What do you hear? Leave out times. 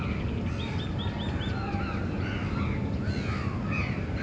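Many crows cawing without pause, their calls overlapping, over a low steady hum of the city.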